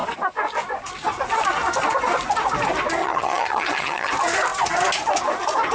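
A pen of young Basilan and Shamo native chickens clucking and calling over one another in a busy, continuous chatter. It thins out briefly about half a second in, then grows denser.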